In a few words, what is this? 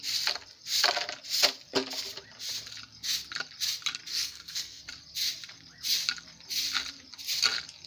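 broom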